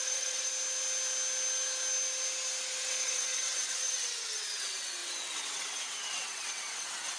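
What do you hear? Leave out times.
A hand-held rotary carving tool with a cone-shaped burr whines steadily as it grinds the wood.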